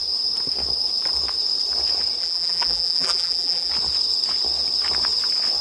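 Night insects singing in one steady, high-pitched chorus, with footsteps on a paved path.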